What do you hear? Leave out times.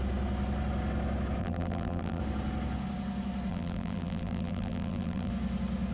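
Aston Martin Vantage engine being started.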